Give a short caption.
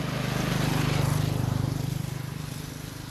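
A motor vehicle drives past.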